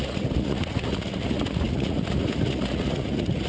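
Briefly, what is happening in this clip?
Strong gusty wind buffeting a GoPro's microphone.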